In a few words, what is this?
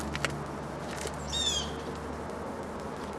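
bird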